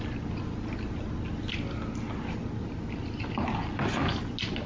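Eating and drinking mouth sounds: quiet chewing over a low room hum, then a few short sharp clicks and gulps in the last second and a half while a drink is swallowed from a clear plastic cup.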